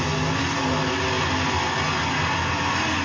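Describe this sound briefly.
Super late model dirt-track race cars' V8 engines running at speed around the oval, a steady loud engine drone.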